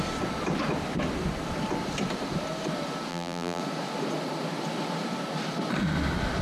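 A few short clicks and snips from a hand cutter trimming a hose end square, with a louder knock about six seconds in, over steady background noise.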